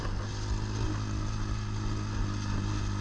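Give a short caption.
Templar 250 motorcycle engine running while riding.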